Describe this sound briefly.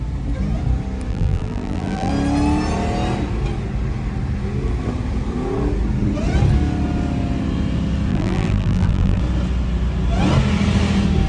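Dodge Hellcat's supercharged 6.2-litre Hemi V8 holding a steady low rumble.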